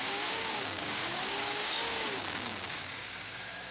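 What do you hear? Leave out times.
1982 Camaro's carbureted 305 cubic-inch V8 crate engine, free-revving with no transmission fitted: it blips the throttle three quick times from idle.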